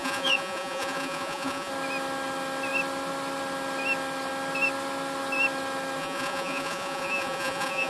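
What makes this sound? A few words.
quail chick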